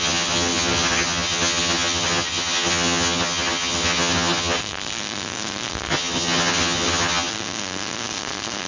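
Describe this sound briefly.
Electric welding arc burning steadily, a continuous buzzing hiss as a seam is welded on a steel-pipe stove body.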